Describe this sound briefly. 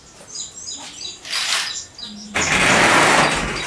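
A few sharp knocks on a glass-paned door, with birds chirping.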